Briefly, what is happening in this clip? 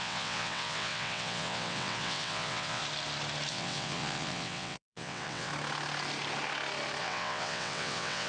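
Wood chipper's engine running steadily at working speed while branches are fed through it.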